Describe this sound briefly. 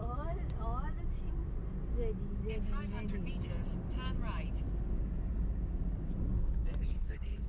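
Steady low rumble of a car's engine and road noise inside the cabin while driving.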